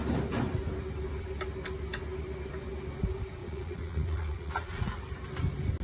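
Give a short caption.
Light metal clinks and knocks of hand tools and parts on a bare engine during timing work, over a steady hum and low rumble.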